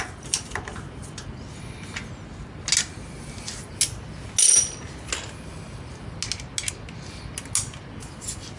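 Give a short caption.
Scattered sharp metallic clinks and clicks of a socket wrench and bolts being handled, threaded in and tightened on a Harley-Davidson's air-cleaner backing plate.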